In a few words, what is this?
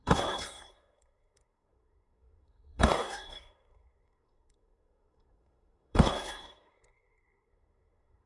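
gunshot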